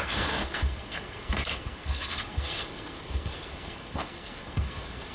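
Hands working a piece of soft bread dough on a floured wooden board, folding it inward and pressing it: irregular soft thumps mixed with brief rubbing rustles.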